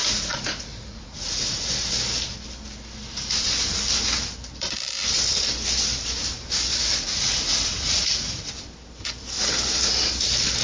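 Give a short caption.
Metal rings clinking and tapping together as they are slipped onto fingers: a scattered series of small clicks and jingles with rustling in between.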